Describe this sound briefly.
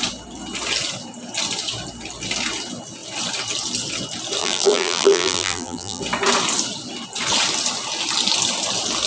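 Kitchen tap running into a sink.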